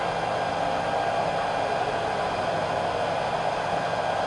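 Hot-air blower of a BK200S BGA rework station blowing steadily through the nozzle onto the chip during a heating cycle: an even airy rush with a faint low hum.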